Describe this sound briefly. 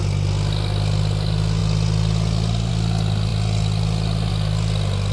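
John Deere 5036 tractor's diesel engine running steadily while hauling a fully loaded trolley of soil and rock.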